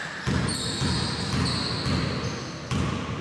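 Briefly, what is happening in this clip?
Basketball bouncing on a hardwood gym floor, a few separate thuds that echo in the hall, with high squeaks ringing over them.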